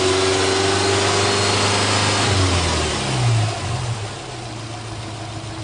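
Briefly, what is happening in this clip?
Subaru Legacy 2.0GT spec.B's turbocharged 2.0-litre flat-four boxer engine idling.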